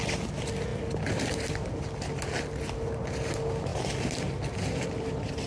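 Footsteps through dry fallen leaf litter on a forest floor: irregular rustling and crackling steps, with one sharper snap about four seconds in.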